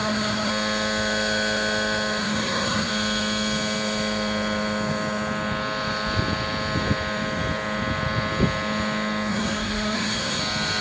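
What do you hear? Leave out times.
Thunder Tiger Raptor 90 nitro RC helicopter running at flight speed.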